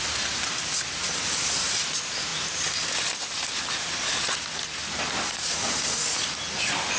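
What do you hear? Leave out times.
Paper coffee filter rustling as it is folded and fitted into a small drip cone, with scattered light clicks and the crackle of a small wood fire in the camp stove.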